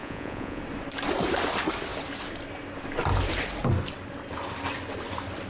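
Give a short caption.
Water splashing and sloshing in several short bursts as a hooked steelhead thrashes at the landing net beside the boat, over a steady low motor hum.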